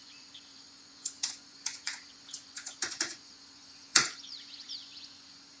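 Computer keyboard keys typed in a short run of separate clicks, then one louder keystroke about a second later: the Enter key running the command.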